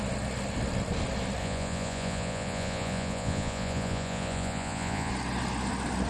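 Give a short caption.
Wheeled skid steer loader's engine running steadily as the machine moves about.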